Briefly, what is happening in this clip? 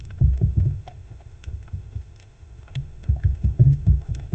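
Underwater sound through a camera's waterproof housing: low, uneven rumbling surges of water moving past the housing as the diver swims, with scattered faint clicks.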